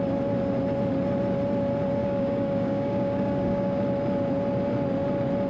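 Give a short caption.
Caterpillar 140G motor grader's diesel engine running steadily while it grades, with a strong steady whine over the engine note.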